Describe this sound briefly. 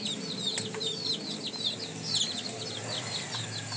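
A brood of baby chicks peeping continuously in short, high, falling chirps, with a mother hen clucking now and then and small taps of beaks pecking on a hard floor.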